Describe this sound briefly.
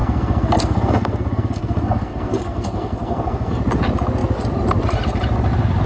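Motorcycle engine running steadily on a rough off-road track, with many short sharp clicks and rattles throughout.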